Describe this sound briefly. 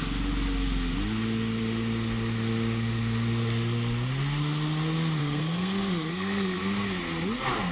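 Yamaha WaveBlaster 701 jet ski's two-stroke engine running under way, its revs rising and falling over and over.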